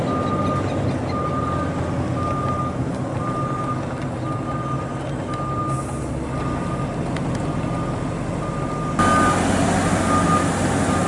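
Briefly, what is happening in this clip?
Heavy diesel dump trucks running.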